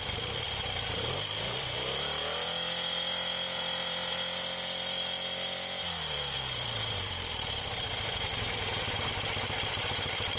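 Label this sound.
motorcycle engine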